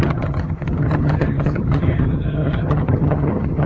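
Wind buffeting the microphone on the open deck of a moving ferry: a steady low rumble with frequent crackles.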